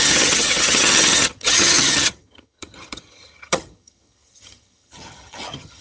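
Handheld cordless power driver spinning out a bumper bolt: one run of about a second and a half, then a shorter second run. After that comes quieter handling noise with a single sharp click about three and a half seconds in.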